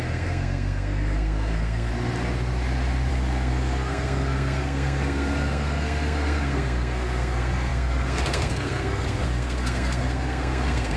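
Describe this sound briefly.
Diesel bus engine heard from on board.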